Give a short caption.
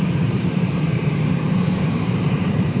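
Airbus A319 jet engines running steadily at low power as the airliner sits on the runway, a steady low rumble with a faint whine.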